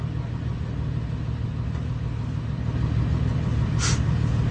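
Toyota Land Cruiser Prado engine idling with a steady low hum, the SUV held on the brakes before a steep climb. A brief hiss about four seconds in.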